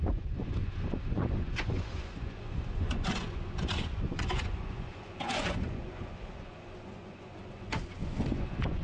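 Wind buffeting the microphone with an uneven low rumble that eases for a couple of seconds past the middle, overlaid by about six short, sharp noises from building work, the longest about five and a half seconds in.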